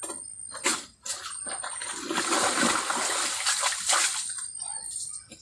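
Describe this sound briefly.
Muddy water sloshing and splashing as it is scooped and thrown out with a bucket.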